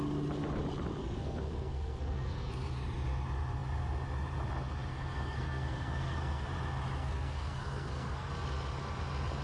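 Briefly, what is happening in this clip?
Snowmobile engine running steadily under way, heard from the passenger seat.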